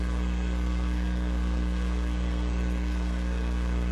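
Steady electrical mains hum from the microphone and sound system, with a stack of overtones and no change throughout.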